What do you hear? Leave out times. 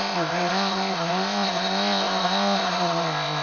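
Stihl MS261C two-stroke chainsaw with a 3/8-pitch chain cutting through a thick log at full throttle, its engine note steady under load.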